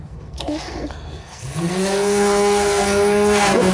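A lawnmower motor starts about one and a half seconds in, its pitch climbing quickly, then runs steadily, dipping briefly near the end.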